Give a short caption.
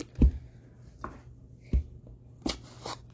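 A few separate knocks and clicks of small objects and plastic containers being handled and set down.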